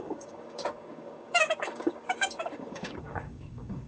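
A dog nosing at small metal tins on a foam mat: a scatter of light clicks, scuffles and quick sniffs, busiest around two seconds in.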